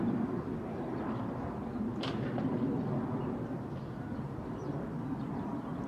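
Steady low outdoor background rumble over the lake, with one brief sharp click about two seconds in.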